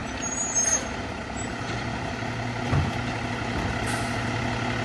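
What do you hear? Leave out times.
Mack LEU garbage truck with a Labrie Helping Hand automated side-loader running at the curb: a steady diesel hum and a steady whine as the arm works a cart. Several short, sharp hisses of air come through.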